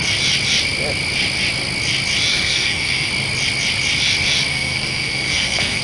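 A chorus of frogs and insects calling: steady high-pitched trills, with repeated groups of short chirps over them.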